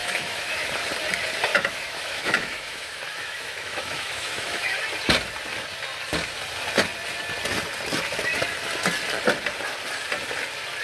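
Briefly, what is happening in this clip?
Aluminium foil and paper being handled: crackling and rustling, with several sharp knocks.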